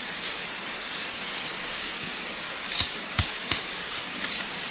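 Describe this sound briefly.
A blade cutting into a bamboo pole.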